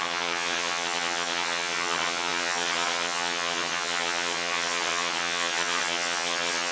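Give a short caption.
Steady rush of flowing water, an even unbroken hiss of a stream's current.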